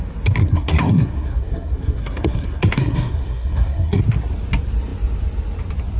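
Irregular light clicks and knocks, about seven over several seconds with the loudest about four seconds in, over a low steady rumble: handling noise inside a camper body.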